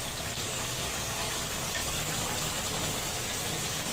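Vegetables frying in a kadai on a gas stove: a steady, soft sizzle, with a light tap about two seconds in.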